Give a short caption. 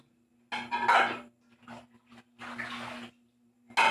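Plates and bowls clinking and clattering as dishes are washed by hand in a steel basin and stacked, with water sloshing, in irregular bursts with short pauses.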